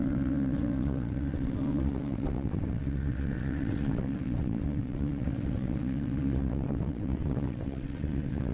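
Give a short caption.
Boat engine running steadily at a constant pitch, heard from on board, with wind buffeting the microphone.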